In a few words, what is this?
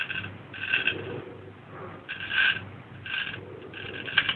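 straight razor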